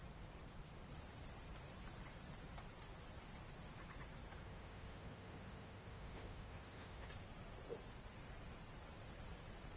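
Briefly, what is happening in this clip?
Steady, loud, high-pitched drone of an insect chorus in the forest, unbroken and even.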